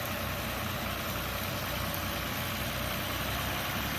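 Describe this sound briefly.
Tractor diesel engine running steadily under load, driving a front-mounted reaper binder through standing wheat. The binder's cutting and binding mechanism adds to the noise.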